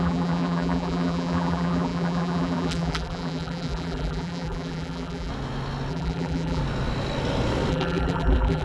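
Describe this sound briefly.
Vintage Sharp window air conditioner running: a steady low compressor hum under the rush of its fan.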